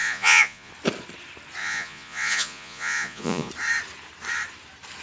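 A crow cawing over and over, about eight short harsh calls spaced half a second to a second apart, stopping about four and a half seconds in. A single sharp knock comes about a second in.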